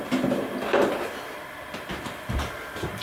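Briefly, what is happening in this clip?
Light knocks and rubbing as a film-covered balsa model-aircraft wing is picked up and seated onto the fuselage, ending in a tight fit.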